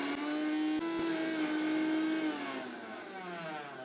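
Prestige Regal 750 W mixer grinder motor running with carrot in its juicer jar, a steady whine; about two and a half seconds in the pitch starts falling as the motor spins down. The carrot pulp is packed against the strainer walls, so the blade spins almost free.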